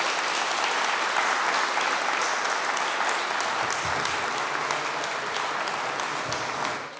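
Audience applauding steadily, then fading out sharply about seven seconds in.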